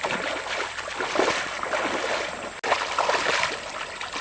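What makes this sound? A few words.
water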